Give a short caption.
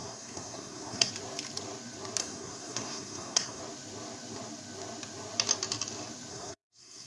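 Scattered light clicks and taps of kitchen utensils against dishes over a faint steady background.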